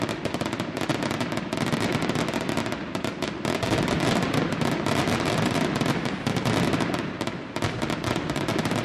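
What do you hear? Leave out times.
Aerial fireworks display.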